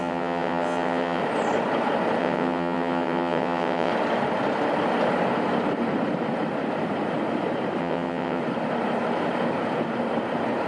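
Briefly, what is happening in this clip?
Diesel engine of a 1988 Peterbilt 357 rollback truck running steadily, a loud mechanical drone, while the truck's hydraulic rollback bed tilts back.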